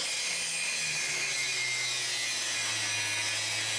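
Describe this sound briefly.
Angle grinder grinding on a steel tube frame: a loud, steady, high-pitched grinding hiss of the disc on metal.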